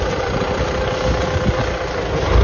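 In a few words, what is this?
tractor engine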